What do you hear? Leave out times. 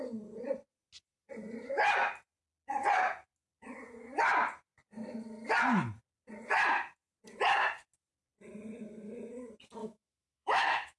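Chihuahua growling and barking, low rumbling growls broken by about eight sharp, high barks. It is defensive barking at a stuffed toy horse that the dog is wary of.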